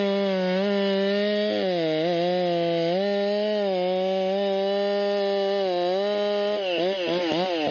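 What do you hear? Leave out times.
Ported ('Walkerized') Husqvarna 390 XP two-stroke chainsaw cutting through an arbutus log at full throttle. Its revs drop sharply and climb back several times as the throttle is let off and reapplied.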